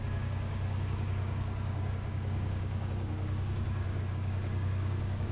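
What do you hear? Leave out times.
Universal U445 DT 4x4 tractor's diesel engine running at a steady speed, heard from inside the cab.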